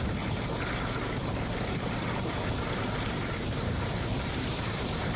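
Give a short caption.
Class 42 Warship diesel-hydraulic locomotive under way on one engine, heard from the cab window: a steady low engine hum under heavy wind rush and running noise.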